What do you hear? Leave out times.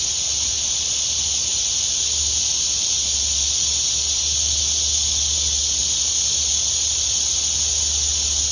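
Steady, dense high-pitched chorus from the woods, which the uploader takes for tree frogs singing their rain songs, with a low rumble of wind coming and going underneath.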